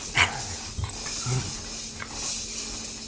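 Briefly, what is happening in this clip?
A small dog sniffing and snuffling close to the microphone.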